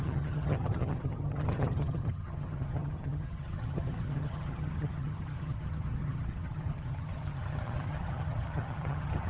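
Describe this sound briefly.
Older pickup truck's engine running steadily as it drives a forest road.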